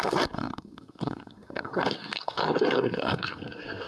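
Swimming-pool water heard through a submerged camera microphone: a splash as the camera goes under, then irregular, muffled bubbling and sloshing.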